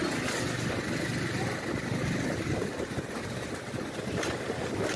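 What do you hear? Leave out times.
A small motorcycle's engine running steadily while it is ridden, heard from the rider's own position with road noise.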